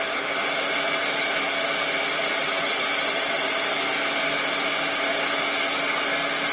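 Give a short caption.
Handheld craft heat tool switched on and blowing steadily, drying the glue on a napkin-decoupage paper tag. It makes an even whirring fan noise with a steady hum.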